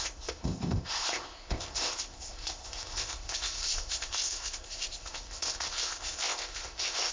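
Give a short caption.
A Panini Limited hockey card box being opened: a box cutter slitting the wrap, the cardboard box and tray handled, and the foil card pack crinkled and torn open. It comes as scattered rustles, crackles and clicks.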